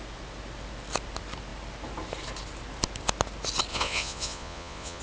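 A large paper sheet being handled and lowered: scattered sharp crackles and snaps, with a burst of rustling about three and a half to four and a half seconds in. A low steady hum runs underneath.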